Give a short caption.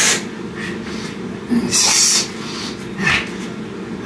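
A man breathing hard during burpees.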